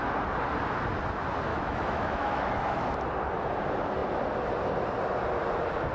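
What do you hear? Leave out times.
Steady motorway traffic: lorries and cars passing at speed, a continuous rush of tyre and engine noise with faint engine notes from individual trucks rising and fading as they go by.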